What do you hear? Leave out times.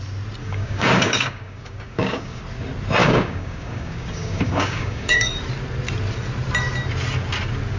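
Steel and friction clutch plates from a Ford 10R80 transmission's CDF clutch drum clinking and clattering as they are pulled out of the drum and handled on a steel workbench, in irregular metallic clanks.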